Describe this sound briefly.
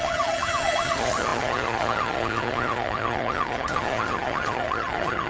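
Police siren in fast yelp mode.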